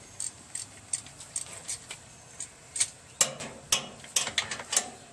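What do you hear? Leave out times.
Hand tool working the bolts on a washing machine's motor, with metal clicking.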